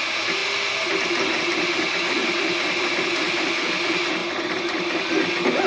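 FDM 3D printer printing, its stepper motors whining in short tones that keep shifting in pitch as the print head traces each layer, over a steady fan hiss.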